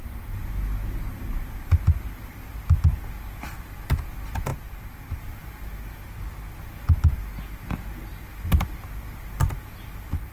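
Scattered clicks of a computer mouse and keyboard, about a dozen at irregular spacing, several in quick pairs.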